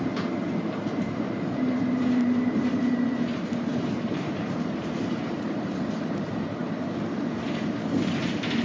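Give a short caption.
Ride noise inside a Nova Bus LFS hybrid city bus under way.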